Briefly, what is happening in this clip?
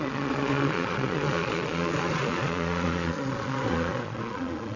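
Several outlaw kart engines racing on a dirt oval together, their pitch rising and falling as they accelerate and lift through the turns.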